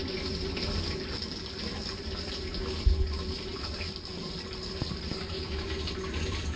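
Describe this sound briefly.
Washing machine tub filling: a stream of water pours in and splashes, heard from inside the tub.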